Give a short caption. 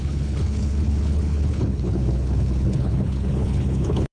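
Car engine and road noise heard from inside a sedan's cabin as a steady low drone.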